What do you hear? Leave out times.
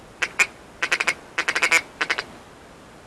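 Duck call (manok) blown close by.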